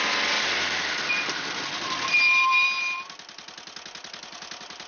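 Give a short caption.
Vehicle engines running at road speed.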